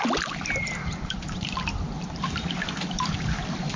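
Shallow water dripping and trickling, with small splashes and scattered light ticks as hands work down in it.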